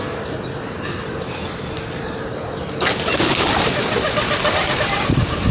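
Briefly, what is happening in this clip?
Wings of crows, mynas and pigeons flapping in short bursts as birds take off and land, about five flurries.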